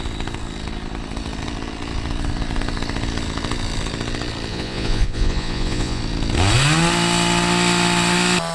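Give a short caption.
Petrol chainsaw cutting through pruned branches, revving up and holding for each of about five cuts and dropping back to a low idle between them.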